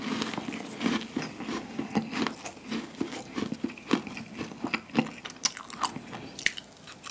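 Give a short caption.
A large crisp meringue cookie being bitten and crunched while chewing, with a steady run of crackles as it breaks up in the mouth.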